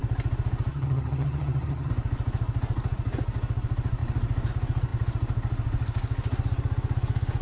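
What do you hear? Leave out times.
Motorcycle engine running steadily at low speed on a rough dirt path, with scattered clicks and rattles from the bike over the bumps.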